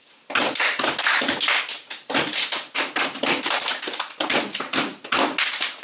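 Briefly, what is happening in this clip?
A group of girls step dancing.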